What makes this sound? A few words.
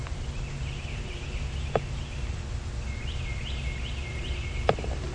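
bird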